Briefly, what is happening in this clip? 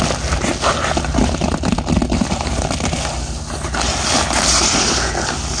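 Yellow padded paper mailer crinkling and rustling as it is handled and squeezed up close to the microphone.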